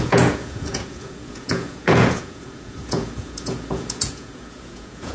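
Scissors snipping through the fabric of a pair of boxer briefs: about six short, sharp cuts at irregular spacing, the loudest a little over one and a half seconds in.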